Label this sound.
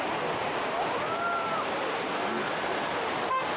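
crowd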